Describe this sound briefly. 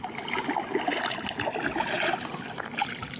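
Shallow river water splashing and sloshing around wading legs. After a brief cut, quieter trickling and dripping as a gold pan is dipped and rinsed.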